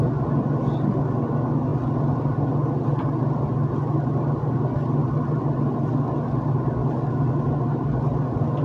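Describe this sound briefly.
Steady low hum and hiss of room noise, like a running fan or machine.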